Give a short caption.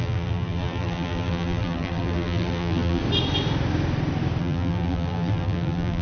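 Motorcycle engine running steadily while riding through traffic, with other vehicles' horns honking several times.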